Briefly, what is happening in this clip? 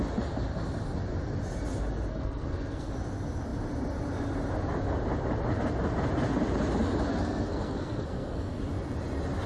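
Freight train of autorack cars rolling past close by: the steady, loud noise of steel wheels running on the rails.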